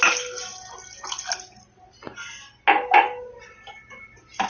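Water poured from a glass into a steel pot of simmering vegetables, splashing for about a second. A wooden spatula then stirs the pot and knocks twice against its side about three seconds in, with one more knock near the end.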